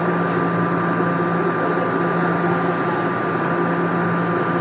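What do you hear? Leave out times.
Toronto Rocket subway train's onboard equipment humming steadily in the tunnel.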